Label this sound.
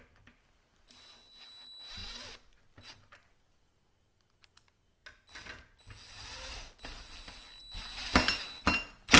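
drill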